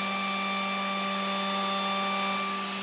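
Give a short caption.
Wood copy shaper machine running, its spindle cutter and sander working a wooden part: a steady motor hum and whine over a hiss of cutting. The higher tones shift a few times.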